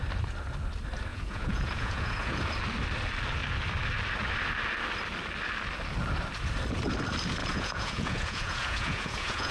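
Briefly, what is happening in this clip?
Mountain bike rolling along a dirt trail: steady tyre noise over packed earth and dry leaves, with a low rumble and small rattles from the bike.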